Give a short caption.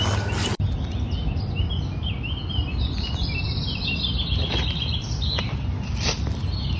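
Woodland birds chirping in many short calls over a steady low rumble.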